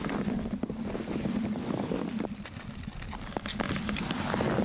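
Crunching and crackling of snow and ice, with many sharp clicks, as a metal ice scoop works slush out of an ice-fishing hole and boots shift in the snow. It is loudest in the second half.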